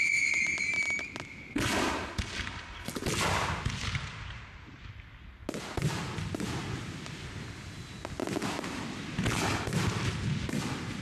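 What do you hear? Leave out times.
Aerial fireworks display: repeated shell bursts and crackling.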